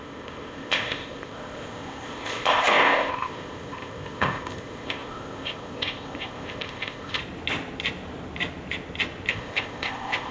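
White plastic burette clamp being handled and fitted: a few sharp clicks and knocks, the loudest about two and a half seconds in, then a run of light, evenly spaced clicks, about three a second, through the second half.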